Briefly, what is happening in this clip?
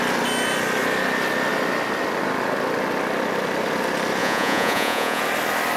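Motorcycle engines running in a continuous din, with bikes accelerating.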